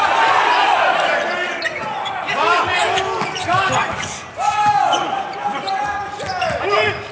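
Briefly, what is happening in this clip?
Volleyball rally in a large, nearly empty hall: the ball being struck, shoes squeaking on the court floor and players shouting calls.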